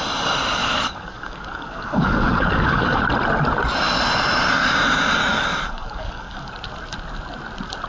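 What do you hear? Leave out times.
Scuba diver breathing through a regulator underwater: slow breath cycles of inhaled hiss and exhaled bubbles rushing and gurgling.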